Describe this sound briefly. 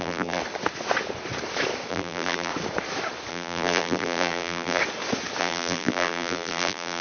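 Footsteps brushing and crunching through tall grass and weeds, in an irregular patter, with fabric rustling close to the microphone.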